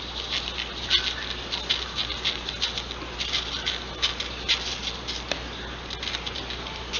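Small seeds shaken from a measuring spoon, pattering faintly onto a wet mesh net in a plastic tray: a scatter of light, irregular ticks.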